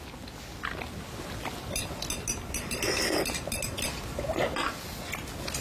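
Light clinks and clicks of tea glasses, saucers, plates and cutlery during a meal: scattered at first, then a cluster of quick clicks in the middle and one sharper click near the end.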